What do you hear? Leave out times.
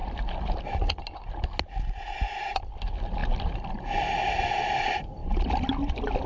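A diver breathing underwater through a regulator.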